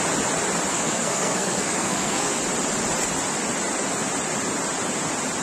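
Stream water rushing and splashing steadily over rocks, an even unbroken sound, with a steady high-pitched hiss above it.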